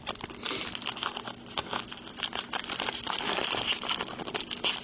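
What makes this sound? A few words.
foil wrapper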